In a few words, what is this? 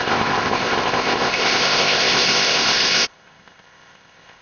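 rain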